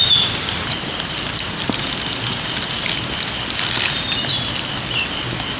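Outdoor woodland ambience: a steady high insect drone with short bird chirps near the start and again about three and a half seconds in, and scattered faint crackles from a plastic bag of salna being handled and poured.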